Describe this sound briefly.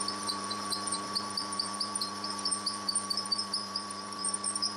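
A twist drill driven by a motor-powered spindle cutting into an aluminium Revtech 110 V-twin cylinder head. A steady motor hum sits under a rapid, high-pitched squeaking chatter from the cutting edge.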